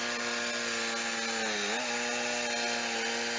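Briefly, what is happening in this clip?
The 13-horsepower engine of a swing-blade portable sawmill running at speed while its circular blade saws through a log, with a steady hiss from the cut.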